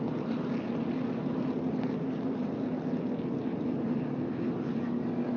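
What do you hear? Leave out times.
V8 engines of NASCAR Cup Series stock cars running at a steady, moderate pace, giving a continuous drone whose pitch drifts slowly up and down with no hard revving.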